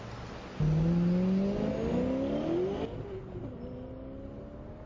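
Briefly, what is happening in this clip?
Car engine accelerating.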